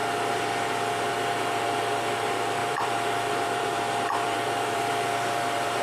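Cooling fans of a 1200 W bench power supply and a ToolkitRC M8D charger running steadily under a heavy fast-charge load, a steady hiss with a thin whine. Two short sharp clicks about a second and a half apart as the charger's screen is pressed.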